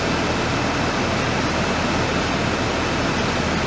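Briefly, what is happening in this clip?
Muddy flash-flood torrent rushing past, a loud, steady noise of churning water and debris.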